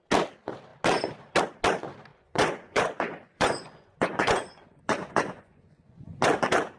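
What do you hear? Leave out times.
Pistol shots fired in quick succession, mostly in fast pairs.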